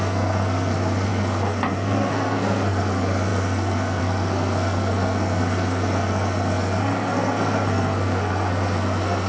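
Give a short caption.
Al-Jon 400 logger baler's Cummins four-cylinder diesel engine running steadily while the machine works.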